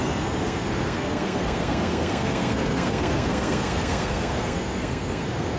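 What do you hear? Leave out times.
Pacific Ocean surf.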